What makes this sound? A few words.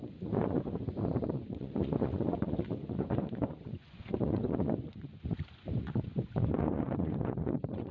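wind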